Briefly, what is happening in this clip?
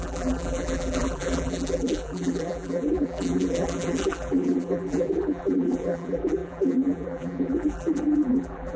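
Domestic pigeons cooing.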